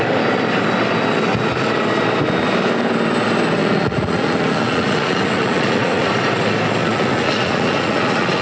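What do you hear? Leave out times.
Mil Mi-8-family twin-turbine transport helicopter flying low, a loud, steady rotor and turbine noise.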